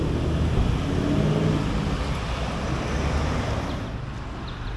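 Steady rumbling noise of road traffic going by, easing off a little near the end.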